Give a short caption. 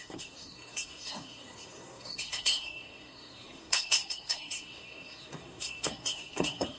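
Light metallic clinks and chimes struck again and again at an uneven pace, each ringing briefly.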